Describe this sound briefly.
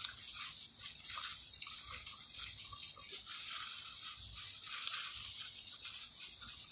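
Close-up eating sounds: soft chewing and small crackles as fried fish is picked apart with plastic-gloved fingers, over a steady high hiss.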